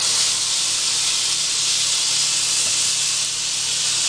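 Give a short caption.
Raw bacon strips sizzling on the hot ridged plate of a George Foreman electric contact grill as they are laid down: a steady hiss.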